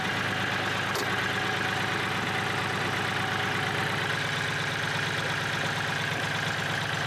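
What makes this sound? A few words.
tractor engine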